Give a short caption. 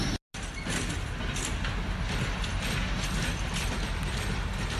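Class 56 diesel locomotive.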